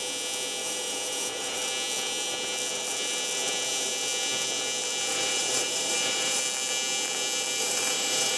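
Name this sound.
TIG welder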